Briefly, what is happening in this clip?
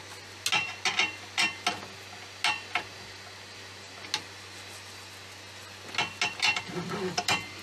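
Screwdriver clicking and scraping on a 3D printer's bed-levelling screw, with paper rubbing and rustling as it is slid between the nozzle and the bed to check the gap. Irregular clusters of small clicks and a few longer scratchy rubs, over a low steady hum.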